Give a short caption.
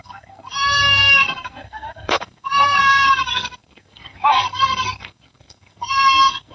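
Goats bleating.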